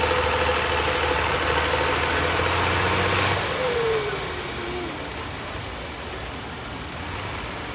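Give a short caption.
John Deere farm tractor engine under heavy, steady load as it drags a weight-transfer sled, holding constant revs.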